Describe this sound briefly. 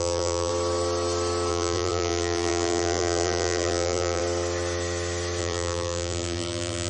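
Vibration stress-relief exciter, an eccentric-weight motor clamped to a welded steel plate, running at about 5,230 rpm and shaking the plate with a loud, steady hum and many overtones.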